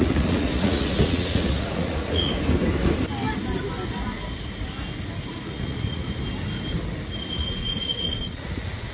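Passenger train coaches rolling past with wheels squealing in steady high tones over a low rumble, slowly growing quieter. The sound drops suddenly about eight seconds in.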